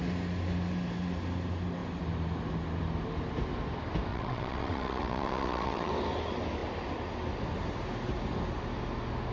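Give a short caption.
Class 170 Turbostar diesel multiple unit pulling into the platform.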